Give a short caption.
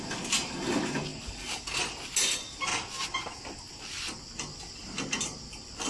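Clanks and rattles from a stainless-steel tube pig-weighing cage as its bars and gates are handled.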